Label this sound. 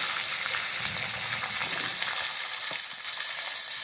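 frying potatoes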